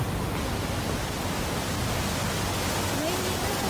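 Steady rush of water spilling from small rock waterfalls into a lagoon, growing slightly louder toward the end.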